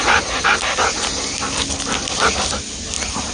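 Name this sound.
dog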